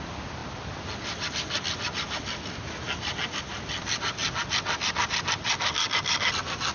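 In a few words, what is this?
hand saw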